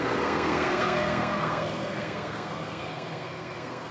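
A steady background engine hum with hiss, easing off a little after about two seconds.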